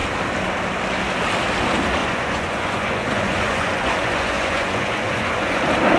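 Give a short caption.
Steady rush of wind on the microphone and water noise, with a low steady hum underneath.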